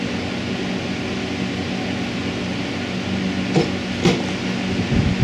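Steady hum of a fan or ventilation unit with a hiss. About four seconds in come two sharp knocks, followed by irregular low rustling and clatter near the end.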